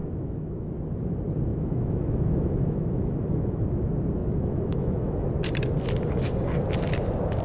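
A low, steady rumbling drone, with a metal key clicking and rattling in an ornate brass door lock from about five and a half seconds in.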